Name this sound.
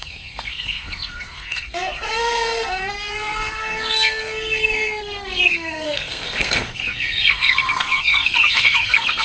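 rooster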